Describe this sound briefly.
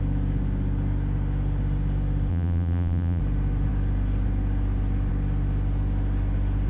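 An engine running steadily at idle.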